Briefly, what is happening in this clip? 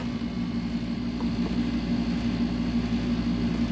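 Steady low electrical hum in a small room.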